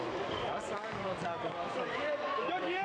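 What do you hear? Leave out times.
Badminton play on a wooden gym floor: sneakers squeaking as players shift and lunge, with sharp racket hits on the shuttlecock, echoing in a large hall.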